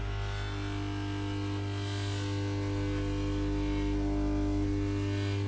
A strange machine recorded at different positions in beerserk brewery
bassy, beerserk, brewery, industrial, machine, roar